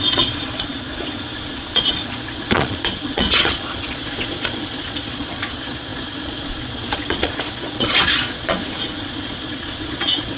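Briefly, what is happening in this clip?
Metal slotted spoon clinking and scraping against a stainless steel pot while fried plantain slices are lifted out of the oil, in scattered sharp knocks over steady background noise.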